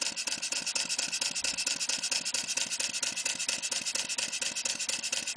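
Clarkson model vertical steam engine running on compressed air with its Stephenson valve gear in full gear, giving a rapid, even run of air exhaust beats. It is running freely.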